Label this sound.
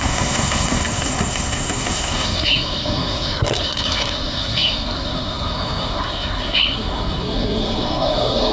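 insects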